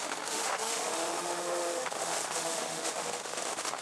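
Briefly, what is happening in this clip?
Outboard motor running at speed, pushing an aluminum jon boat through the water.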